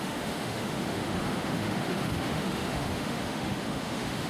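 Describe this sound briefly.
Lake waves washing and breaking onto the shore.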